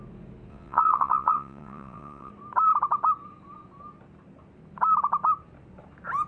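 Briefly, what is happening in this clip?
Zebra dove (perkutut) cooing loudly.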